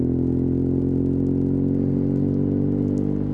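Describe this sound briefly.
BMW R1200GS LC Adventure's liquid-cooled boxer twin running under way. It holds a steady note.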